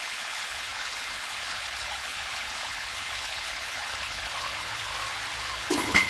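Over a steady hiss, a stainless steel lid is set onto a stainless steel pot about five and a half seconds in: two quick metallic clinks with a brief ring.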